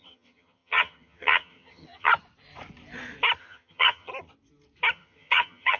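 A Samoyed and a Labrador retriever play-fighting mouth to mouth, with about nine short, sharp barks starting about half a second in.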